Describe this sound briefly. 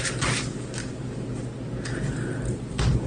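Hands handling paper cardstock and double-sided adhesive tape: a few faint, short rustles and taps.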